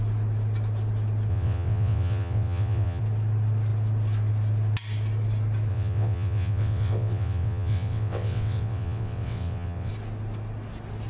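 A steady low hum under faint rubbing of a microfiber cloth wiping a glass build plate, with a few light clicks and taps of the glass. The hum drops out for an instant just before halfway.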